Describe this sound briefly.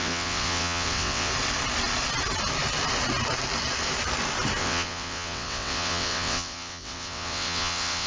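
Chicken breast strips sizzling in a hot frying pan as a steady hiss, with a wooden spatula scraping and knocking against the pan now and then.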